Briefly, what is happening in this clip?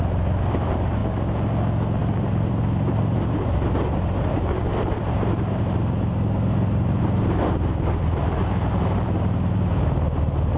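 A 2013 Harley-Davidson V-Rod Muscle's liquid-cooled Revolution V-twin running at road speed.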